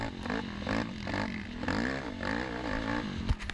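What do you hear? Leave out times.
Racing ATV engine revving hard and dropping off again and again as it is shifted and throttled through the track, with clatter from the machine over rough ground.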